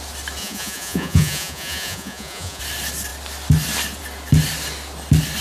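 Tart pastry being rolled out with a wooden rolling pin and turned by hand on a wooden worktop: soft rubbing of the pin and hands over the dough, with about five short, dull knocks of wood on wood, the loudest in the second half.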